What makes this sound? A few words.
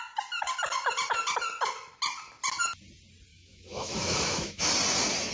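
dog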